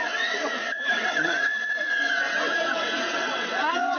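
Loud crowd of protesters blowing whistles, many shrill blasts overlapping over a dense din of crowd voices and shouting.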